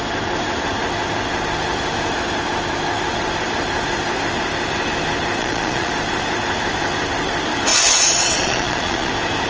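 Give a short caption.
KiHa 110 series diesel railcar idling steadily at the platform.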